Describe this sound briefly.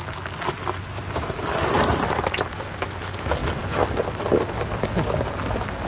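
Toyota Tundra pickup rolling slowly past on a gravel road: its tyres crunch over loose stones, with a steady low engine hum underneath.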